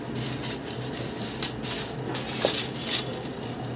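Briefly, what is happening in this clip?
Steady low background hum, with a few short clicks and rustles as hands place chocolate flowers and leaves on a cake. A faint thin high tone sounds through the later part.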